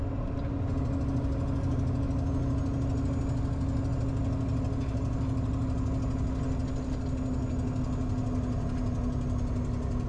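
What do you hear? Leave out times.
A heavy truck's diesel engine running steadily while driving, heard from inside the cab, with a constant engine drone over road rumble.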